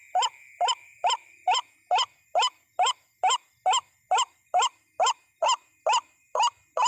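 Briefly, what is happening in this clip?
White-breasted waterhen calling.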